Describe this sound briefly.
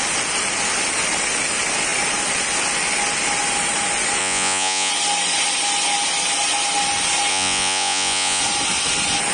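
Corded electric drill with a large core bit running steadily as it bores a hole through a wall: a loud, even grinding noise with a steady whine on top.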